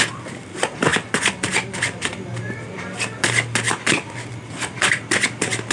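A deck of tarot cards being shuffled by hand, overhand: an irregular run of crisp card slaps and flicks, several a second.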